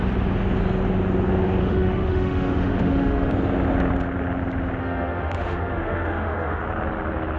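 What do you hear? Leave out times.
Aircraft flying overhead.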